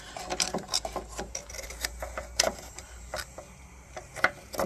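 Scattered light clicks and taps of an air blow gun and brake line fittings being handled, over a steady low hum.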